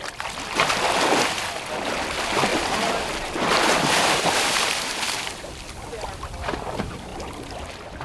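Large Pacific halibut thrashing at the surface beside the boat, splashing the water in two loud spells, about half a second in and again from about three and a half to five and a half seconds in.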